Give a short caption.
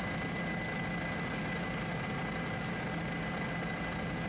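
Police helicopter's engine and rotor noise heard from on board: a steady, unchanging drone with a thin high whine over it.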